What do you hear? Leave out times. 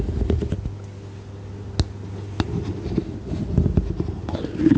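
Close-miked ASMR trigger noises: irregular scratching and rubbing with many small clicks, broken by a few short pauses.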